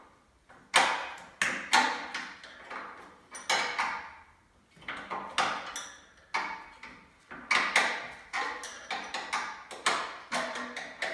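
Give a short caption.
Irregular metallic clinks, scrapes and rattles of a hand tool working fasteners and sheet-metal engine tin on a VW 1600 dual-port engine during teardown.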